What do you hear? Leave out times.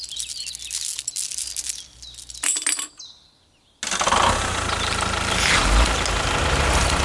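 Small metal chain clinking and jingling as it is handled and hooked between two toy tractors.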